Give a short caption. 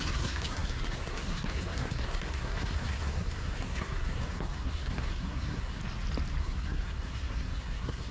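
Garden fountain water splashing steadily, a dense patter of small drops over a low rumble.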